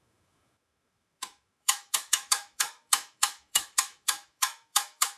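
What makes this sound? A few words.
toy truck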